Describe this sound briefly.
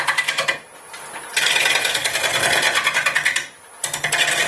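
Turning gouge cutting a spinning green apple-wood half-log on a wood lathe during a roughing cut.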